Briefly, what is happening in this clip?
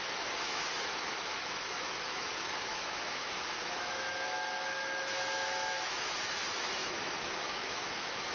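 LNER A4 steam locomotive 60009 blowing off steam in a loud, steady hiss.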